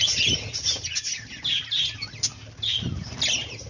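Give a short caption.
A flock of budgerigars chattering with rapid high warbles and chirps, with wing flaps as birds flutter and take off.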